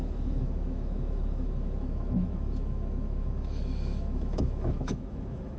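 Steady low hum of an idling car, picked up by a dashcam, with a short hiss about three and a half seconds in and a few sharp clicks and knocks near the end.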